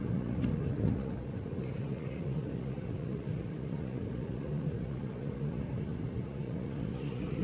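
Car driving on a wet, slushy road, heard from inside the cabin: a steady low rumble of tyres and engine, with a brief bump about a second in.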